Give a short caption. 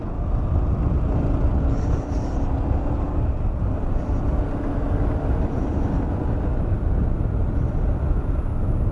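Yamaha R15 motorcycle's single-cylinder engine running under way, with wind rushing over the microphone.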